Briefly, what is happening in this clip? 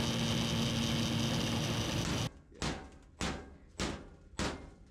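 Gas furnace burners firing: a steady rush of burning gas with a faint low hum.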